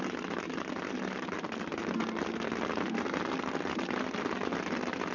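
Fireworks crackling densely and without pause: a rapid barrage of many small pops and crackles.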